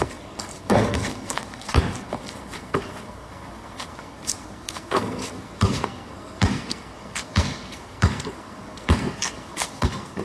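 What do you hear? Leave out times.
Basketball bouncing on pavement.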